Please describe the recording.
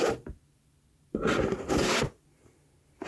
Sound effects > Objects / House appliances
OBJCont-Samsung Galaxy Smartphone Case, Box, Slide Nicholas Judy TDC
Box case sliding.
box, case, close, open, Phone-recording, slide